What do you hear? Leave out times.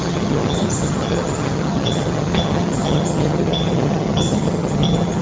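Outdoor woodland ambience.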